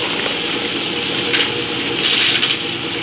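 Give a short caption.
A kitchen knife cutting kernels off fresh corn cobs and chopping them.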